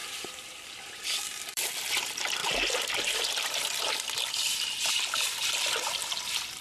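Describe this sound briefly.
Whole spices and green chillies sizzling as they fry in hot oil in a large metal pot over a wood fire.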